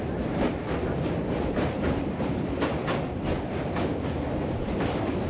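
Suburban electric local train running at speed, heard from aboard: a steady rumble with the wheels clicking over rail joints about once a second.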